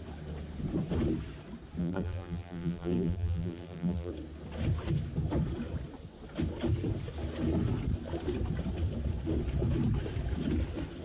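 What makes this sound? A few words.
water on hull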